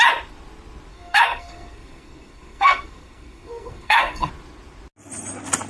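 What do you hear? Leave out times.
Yellow Labrador puppy barking.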